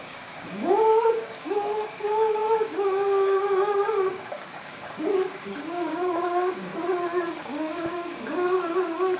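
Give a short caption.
Harlequin macaw singing.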